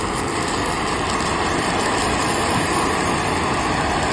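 Handheld gas torch (a 'fire gun') running with a steady rushing hiss, heating and melting butter on a plate of dhokla.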